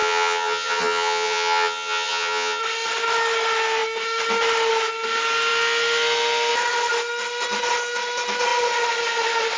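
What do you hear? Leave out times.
Router spindle of a Phlatprinter MKII foam-cutting CNC machine whining at a steady pitch as it cuts a foam sheet, with the hiss of the bit through the foam.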